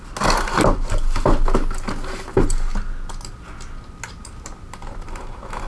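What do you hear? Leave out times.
Tape on a cardboard box being cut and torn open.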